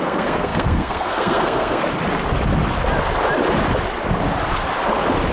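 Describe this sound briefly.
Fast, shallow river water rushing over rocks close to the microphone, a steady hiss.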